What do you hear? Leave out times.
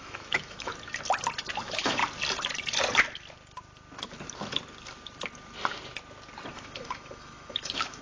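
Water trickling from a funnel and dripping and splashing into a plastic tray as a water-driven kinetic sculpture turns. There are dense spells of quick drips with two quieter lulls.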